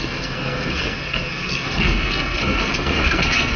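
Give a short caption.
Caterpillar 320E hydraulic excavator's diesel engine running steadily as the machine works.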